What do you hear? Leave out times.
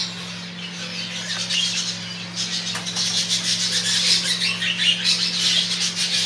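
Budgerigars chattering: a continual stream of high chirps and warbles, busier in stretches, over a steady low hum.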